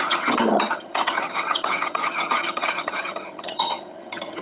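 Spoon scraping and clinking against a bowl of oatmeal as it is stirred: a dense run of quick scrapes and clicks, thinning to a few separate clinks near the end.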